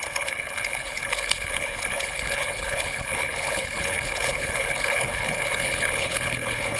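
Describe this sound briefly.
Wind and road noise on a bicycle-mounted camera's microphone while riding.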